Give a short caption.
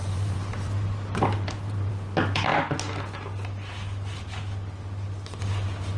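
Card stock being folded and pressed flat on a wooden tabletop: light paper handling noises and a few sharp taps.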